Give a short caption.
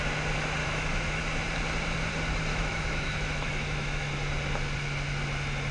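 Motorcycle engine running steadily at road speed, with wind rushing past the rider's position.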